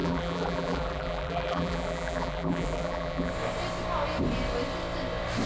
新北市政府, New Taipei City, Taiwan - Construction carpentry
Exhibition site construction